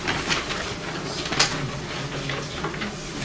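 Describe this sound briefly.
Soft rustling with a scatter of light clicks and knocks over a low room hum.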